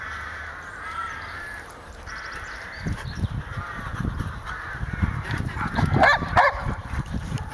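Belgian Shepherd dogs growling and grumbling in play, a string of short harsh growls that grows louder with a sharper burst near the end. From about three seconds in, low irregular thumps run under the growls.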